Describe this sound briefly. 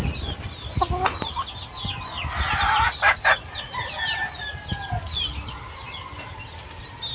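Caged domestic chickens clucking and calling.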